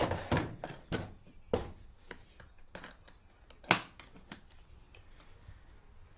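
Plastic tool box being handled and shifted into place: a run of knocks and scrapes, then a single sharp snap about four seconds in, as of a latch.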